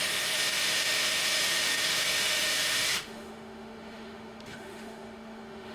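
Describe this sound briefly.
Electric drill running a small bit into an RC jet boat's pump housing.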